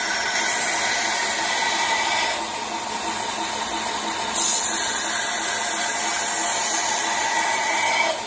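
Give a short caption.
Belt sander running at low speed with a 150-grit belt while a steel drill bit is ground on it by hand.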